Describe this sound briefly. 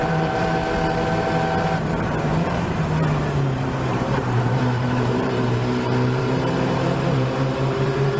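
Open-wheel single-seater race car engine running hard, heard from on board.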